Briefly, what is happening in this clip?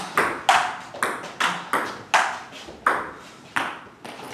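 Table tennis rally.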